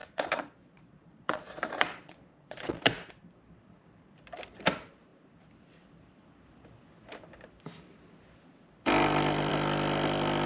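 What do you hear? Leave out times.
Capsule coffee machine: scattered clicks and knocks as it is handled.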